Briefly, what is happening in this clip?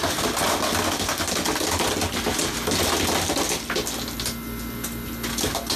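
Scotsman ice machine in harvest.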